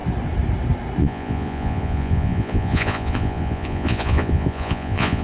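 A plastic chip bag crinkling in a few short, sharp crackles in the second half, the loudest near the end, as an Indian ringneck parakeet grabs at it with its beak. A low, uneven rumble runs underneath.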